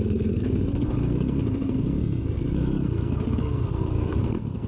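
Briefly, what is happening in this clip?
Husqvarna dirt bike engine revving up and down while riding, its pitch rising and falling again and again with the throttle.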